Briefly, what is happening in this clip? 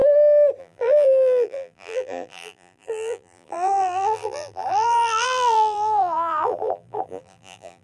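A baby's high-pitched crying, in a series of cries.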